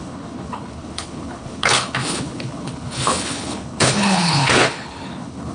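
A salvaged circuit board being handled and turned over on a workbench: a few knocks and short scrapes, the two loudest a little over three and a half seconds in, less than a second apart.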